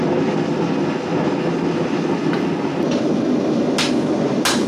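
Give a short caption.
Hand hammer striking a glowing steel sword blade on an anvil.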